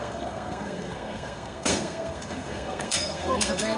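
Background chatter of an outdoor crowd, with two sharp knocks a little over a second apart, the first about halfway through.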